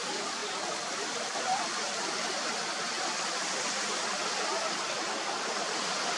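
Small waves washing up onto a sandy beach, a steady surf hiss.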